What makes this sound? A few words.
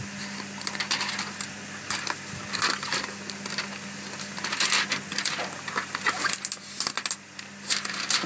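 plastic wrap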